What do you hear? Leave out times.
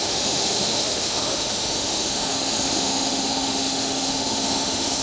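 EPE foam film coating machine running steadily, its rollers turning the embossed aluminium-film and foam web, giving an even hiss with several steady hum tones.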